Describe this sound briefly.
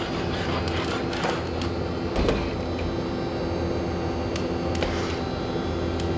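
Boston Dynamics Spot quadruped robots' electric leg motors whining steadily, with scattered clicks and knocks of their feet on a hard floor and of the arm working a door.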